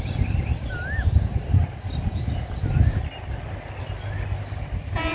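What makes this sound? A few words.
bird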